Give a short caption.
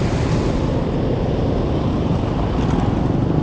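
Steady running of a vehicle on a city ride: engine and road noise with surrounding traffic.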